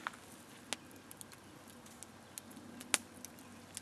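Small open wood fire crackling, with a few sharp pops, the loudest about three seconds in.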